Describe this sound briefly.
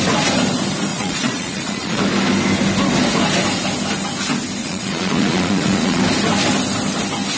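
Automatic pre-made pouch packaging machinery running.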